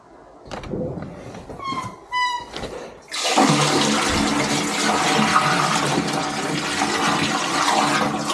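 Water gushing into a campervan service point's waste-water drain, starting suddenly about three and a half seconds in and running steadily, after a few knocks and a short descending squeak.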